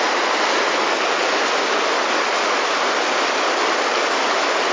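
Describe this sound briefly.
Fast rapids of a rocky mountain river, whitewater rushing over and around boulders in pocket water.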